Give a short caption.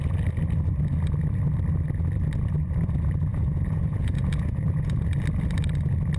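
Wind buffeting the camera's microphone during a fast descent on a loose gravel road: a loud, steady, deep rumble, with the crunch and rattle of tyres over gravel.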